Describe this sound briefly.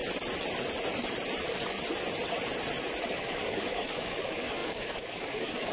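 Steady rushing of a stream's flowing water, with a few faint ticks scattered through it.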